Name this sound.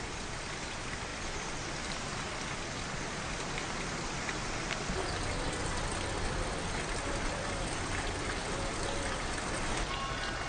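pigeon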